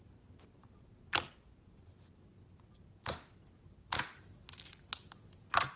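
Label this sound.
slime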